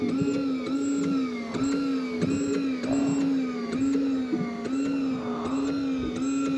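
Fishing reel being cranked steadily, its gears giving a pitched whine that rises and falls about twice a second.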